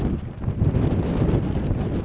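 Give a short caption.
Wind buffeting the camera microphone: a low rumble that rises and falls in irregular gusts.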